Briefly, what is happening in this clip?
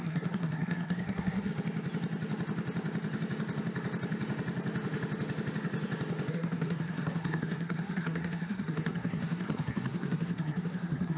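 2014 Honda Grom's 125cc single-cylinder four-stroke engine idling steadily through an aftermarket MNNTHBX exhaust.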